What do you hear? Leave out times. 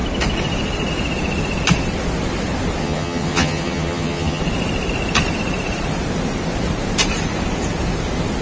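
A metal hand tool striking into a packed sand-and-gravel bank.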